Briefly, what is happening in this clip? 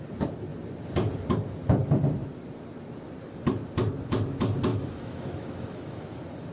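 Sharp metallic knocks and clinks from a hammer and hand tools on steel bracket parts.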